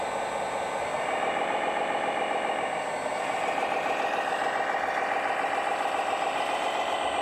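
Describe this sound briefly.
Simulated diesel engine sound of a 1/14-scale hydraulic RC wheeled excavator's sound module, running continuously through a small speaker with no deep bass, swelling and dipping several times as the machine works its arm. A thin steady high whine runs under it.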